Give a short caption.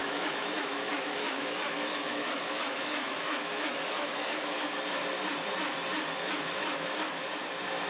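Ninja Ultima blender motor starting at speed 10.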